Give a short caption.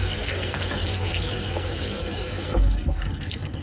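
Kitchen tap running into the sink while a microfibre cloth is rinsed and wrung out under it.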